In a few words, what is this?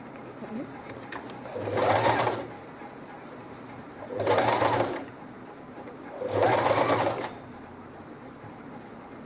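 sewing machine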